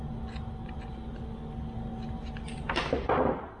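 Small wire cutters snipping the lead of a lithium-ion battery pack's BMS board, a short cluster of sharp snips and handling sounds about three seconds in, after a few light clicks over a steady low hum.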